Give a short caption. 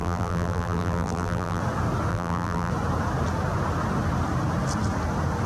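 Steady low rumbling background noise with a few faint, short high ticks.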